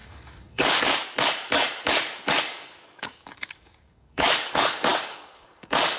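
Handgun fired in rapid strings: about six quick shots, a pause of roughly two seconds with a couple of faint clicks while the shooter reloads, then two more fast groups of shots.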